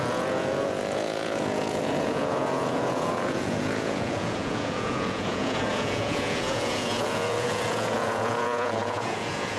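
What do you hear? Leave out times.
Several classic racing motorcycles at race pace passing close by, their engines revving, with overlapping pitches that keep rising and falling as the bikes accelerate, change gear and sweep past.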